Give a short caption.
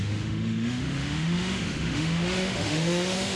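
Rally car engine revving hard.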